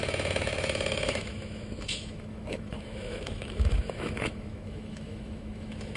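A fast burst of full-auto airsoft fire, an even rapid clatter of shots lasting about a second and a half. It is followed by a few scattered faint clicks and a low knock.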